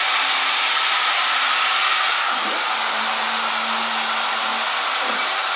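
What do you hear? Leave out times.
CNC router gantry stepper motors whining in short steady tones that start, stop and change pitch with each move of a rapid dry run, with brief pitch sweeps as the moves begin. Under them runs a loud, steady rushing noise from another machine that is running.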